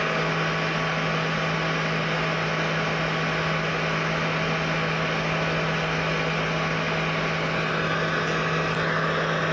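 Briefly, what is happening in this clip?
SilverCrest mini dehumidifier running, drawing about 33 W: its small fan makes a steady whir over an even low electrical hum.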